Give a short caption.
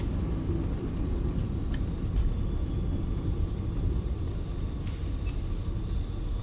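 Car cabin sound while driving: a steady low rumble of engine and road noise, with the engine note drifting up and down as the car changes speed.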